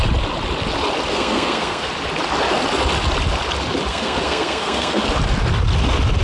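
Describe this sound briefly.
Water lapping against a small inflatable boat.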